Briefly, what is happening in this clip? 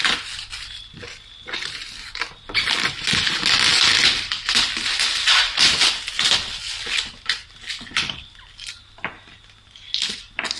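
Clear plastic wrap and thin protective film crinkling and crackling as they are pulled and peeled off a hard-shell suitcase.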